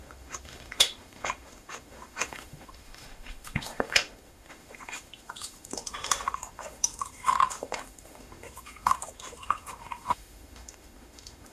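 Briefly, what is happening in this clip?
Close-miked eating sounds: biting and chewing food, with many irregular sharp mouth clicks and smacks.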